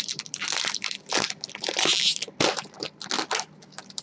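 Foil trading-card pack being torn open and crinkled by hand: a quick run of sharp crackling rustles, loudest about two seconds in, thinning out near the end.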